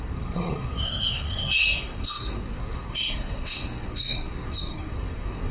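Forest birdsong playing from a nature-sounds recording: short, high chirps and whistles, about two a second, starting a second or two in.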